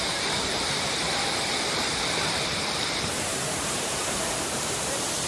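Steady rushing noise of a waterfall and river, an even hiss with no breaks; its high end changes character about three seconds in.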